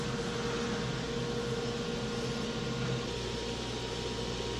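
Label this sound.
table saw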